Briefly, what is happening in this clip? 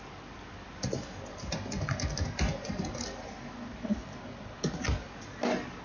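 Typing on a computer keyboard.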